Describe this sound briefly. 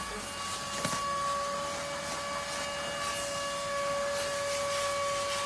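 Vacuum cleaner running with a steady whine, its hose sucking at the car's floor carpet and pedal area.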